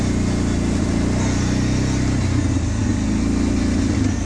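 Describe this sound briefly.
Kawasaki KVF 750 Brute Force ATV's V-twin engine running under way, its pitch rising and falling as the throttle is opened and eased off.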